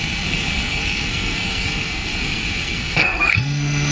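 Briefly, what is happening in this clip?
Small propeller plane in flight: first the rush of airflow with the motor running low.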